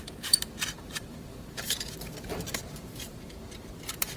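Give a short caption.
Small Phillips screwdriver turning screws into a 2.5-inch solid-state drive through its metal drive bracket, with the bracket and drive handled in between. The result is scattered light metallic clicks and ticks, some in quick clusters.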